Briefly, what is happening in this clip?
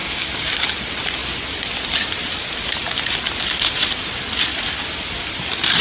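Paper sack of concrete mix being handled and opened at a fence post: a string of short paper crinkles and rustles.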